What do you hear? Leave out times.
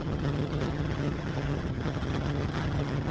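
Steady wind noise buffeting the microphone of a GoPro on a Yamaha FJR1300AE touring motorcycle riding at motorway speed, loud and heavy in the low end, with no distinct engine note standing out.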